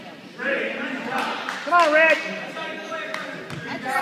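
Voices echoing in a large gym, with one loud, high-pitched shout about two seconds in and a few basketball bounces on the hardwood floor.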